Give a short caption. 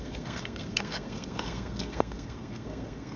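Steady low outdoor background noise with scattered small clicks and taps of eating: a plastic fork in food containers, and chewing.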